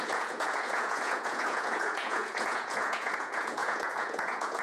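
An audience applauding: many hands clapping together in a dense, even patter.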